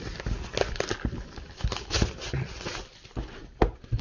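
Plastic courier mailer bag crinkling and rustling as it is cut and torn open, with scattered sharp clicks and a sharper click near the end.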